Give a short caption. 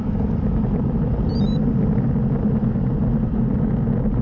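Steady low rumble of wind buffeting a bicycle-mounted camera's microphone, mixed with tyre noise on an asphalt road while riding at speed.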